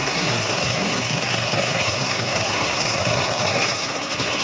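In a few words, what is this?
motorcycle engine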